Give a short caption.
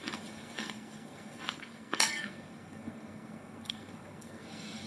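Metal spoon and fork clinking and scraping against a ceramic plate of salad a few times.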